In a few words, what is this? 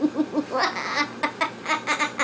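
dog breathing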